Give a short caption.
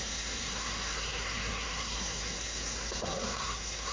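Craftsman cordless drill spinning a scrub brush against cloth car-seat upholstery, a steady whir with brushing.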